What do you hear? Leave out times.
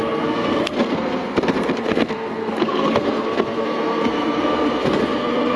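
Ariel Rider Grizzly e-bike under way.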